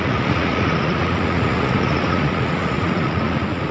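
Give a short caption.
Rushing floodwater making a loud, steady rushing noise, with a faint steady high tone running through it.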